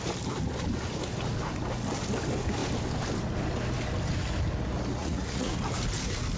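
Fishing boat's engine running steadily under the wash of the sea, with wind buffeting the microphone.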